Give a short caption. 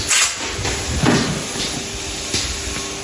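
DeLaval milking parlour equipment running: a steady hum and hiss from the milking vacuum system.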